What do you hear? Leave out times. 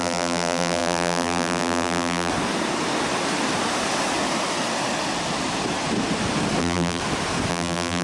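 Small surf breaking and washing up a sandy beach.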